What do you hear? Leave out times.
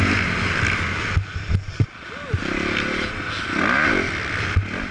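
Honda CRF250R's single-cylinder four-stroke engine revving up and down as it is ridden.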